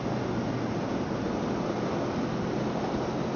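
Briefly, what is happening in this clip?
Steady rush of wind and road noise from a 2021 Aprilia Tuono V4 1100 being ridden at road speed, with the V4 engine's low drone faint underneath.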